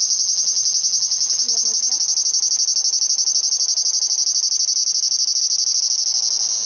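A cicada singing: a loud, high, rapidly pulsing buzz. Near the end the pulsing smooths into a continuous buzz that starts to fade.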